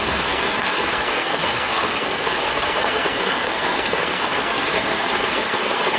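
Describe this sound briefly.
Mountain stream water splashing steadily down a small rocky cascade into a pool, an even rushing sound that does not let up.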